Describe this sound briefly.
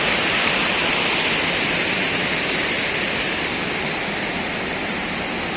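Fast stream rushing over rocks and small cascades.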